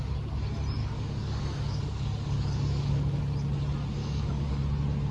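Engine running steadily, a constant low drone with no change in speed.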